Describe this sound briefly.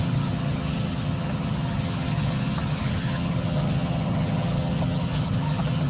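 Small electric aquarium air pump humming steadily with a low, even hum, aerating a foamy bucket of fermenting duckweed fertilizer through air tubing, with a soft bubbling hiss from the foam.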